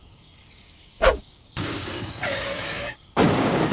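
A single sharp crack, then two loud bursts of rushing, hissing noise, each lasting about a second.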